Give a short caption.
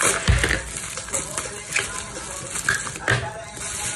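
Clear plastic wrapping crinkling and crackling as it is pulled open by hand.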